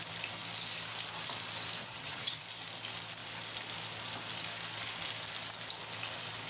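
Egg-coated tofu pieces deep-frying in a wok of oil over moderate heat: a steady sizzle dotted with small crackles as a wooden spatula turns them. A low steady hum runs underneath.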